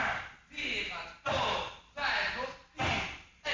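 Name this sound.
pad strikes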